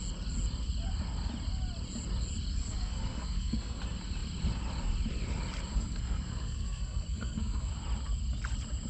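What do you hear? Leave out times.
Insects calling in steady high tones, one of them pulsing briefly a few times, over a steady low rumble.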